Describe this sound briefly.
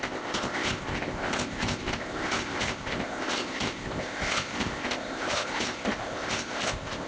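Amtrak Auto Train passing at speed.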